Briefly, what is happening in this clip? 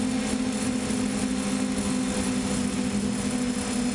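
DJI F550 hexacopter's six electric motors and propellers humming steadily in flight, heard close up from the camera carried on the craft, with a constant hiss over the drone of the props.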